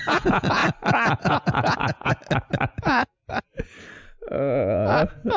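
Men laughing hard in quick pulses, with a breathy gasp about four seconds in and a wavering drawn-out laugh just after.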